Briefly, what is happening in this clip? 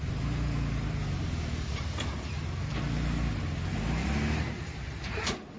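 Komatsu D31P bulldozer's diesel engine running steadily, with a few sharp metallic clanks.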